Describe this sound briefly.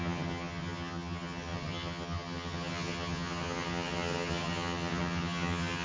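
Steady road traffic: car and other vehicle engines running and passing.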